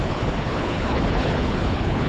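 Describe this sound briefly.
Ocean surf breaking and washing over flat rock ledges, a steady rush of water, with wind buffeting the microphone as a low rumble.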